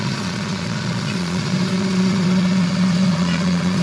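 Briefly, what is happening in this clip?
Large John Deere tractor's diesel engine running under load as it pulls a cultivator across stubble.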